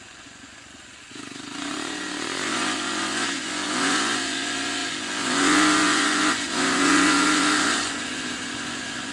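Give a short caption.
Yamaha dirt bike engine being ridden on ice.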